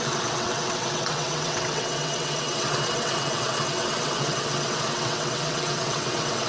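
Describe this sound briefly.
Milling machine running with a two-flute end mill cutting a shallow socket into round stock, a steady hum of several even tones. A few sharp clicks stand out.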